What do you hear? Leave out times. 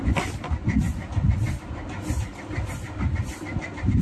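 A screwdriver working the screws and a wooden chassis plate, giving a few sharp clicks and knocks as an amplifier board is freed from a home theatre cabinet. Under them runs a steady mechanical background hum with a regular pulsing.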